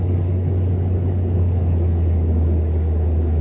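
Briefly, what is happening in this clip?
Steady, deep drone inside the cabin of a CRJ-550 regional jet in flight: its rear-mounted turbofan engines and the rush of air over the fuselage, heard from a window seat.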